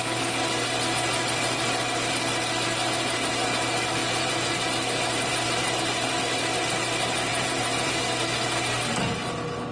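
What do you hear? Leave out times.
Gear-head metal lathe running steadily while a boring bar cuts a bore in a part held in the chuck.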